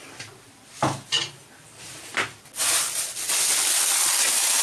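Three light knocks of kitchenware being handled, then a steady hiss that starts about three seconds in and grows louder.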